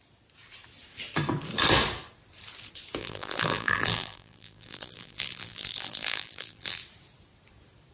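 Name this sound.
plastic beads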